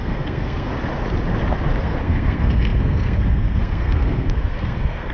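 Wind buffeting the microphone of a helmet-mounted action camera on a fast mountain-bike descent, mixed with the rumble of the tyres on a dirt trail. The rush swells louder in the middle, with a few light clicks and rattles.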